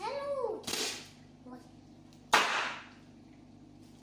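A small air-filled plastic bag burst with the hands, giving one loud sharp bang about two and a half seconds in. Before it come a child's short rising-and-falling vocal sound and a softer sharp burst about a second in.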